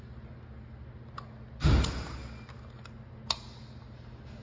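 A dull thump about two seconds in, with a few light clicks before and after, over a steady low hum.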